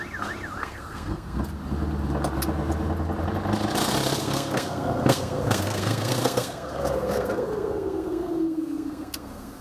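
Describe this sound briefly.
Scania V8 truck engine running, heard from inside the cab, under a fast warbling siren-like alarm tone with regular sharp ticks.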